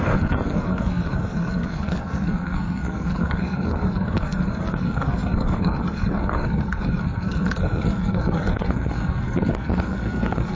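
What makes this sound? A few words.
bicycle riding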